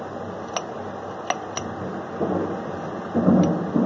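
A few small irregular clicks from a soldering iron tip and wires being worked against the circuit board of an opened LED bulb, over a steady background hiss. Louder handling noises come in during the last second and a half.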